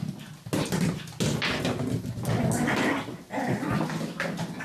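Pug puppy making excited vocal noises during rough play with a toy, mixed with irregular sharp clicks and scuffles on a hardwood floor, loudest about a second in.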